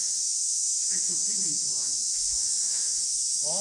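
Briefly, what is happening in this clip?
Steady high-pitched insect drone, with quiet voices talking now and then beneath it.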